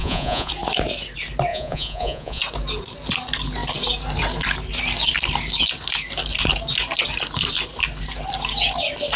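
Close-miked chewing of pork belly and rice: a run of many short mouth clicks, thickest in the second half, with one sharper click about half a second in.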